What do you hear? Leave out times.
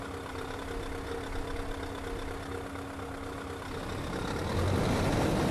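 Scania 770 hp 16-litre V8 diesel engine idling with a steady hum.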